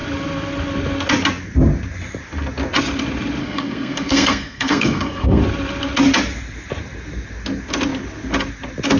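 Transport keys on a Kenwood KX-59CW cassette deck being pressed, with the tape mechanism clicking and clunking as it engages: about eight short clicks at uneven spacing, the loudest a little past the middle.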